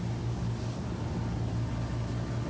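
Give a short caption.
Lobster boat's engine running steadily underway, a constant low drone with no change in speed.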